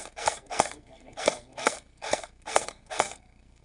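Airsoft rifle firing a string of single shots, about eight sharp cracks at two to three a second, with a short pause about a second in, ending shortly before the end.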